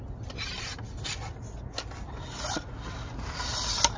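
Rubbing and scraping of a fishing rod being handled and put together, in several short strokes, with a sharp click about four seconds in.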